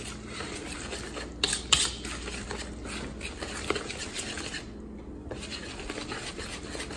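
Wire whisk stirring thick cornbread batter in a plastic mixing bowl: faint scraping and light clicking, with a couple of louder clicks a little over a second in.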